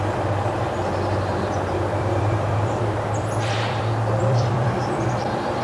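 Front-loader garbage truck's engine running at low revs with a steady drone, with a short burst of air hiss about three seconds in. Faint bird chirps sit high above it.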